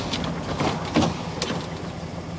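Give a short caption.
A car door opening and someone climbing out of the passenger seat: a few short clicks and knocks.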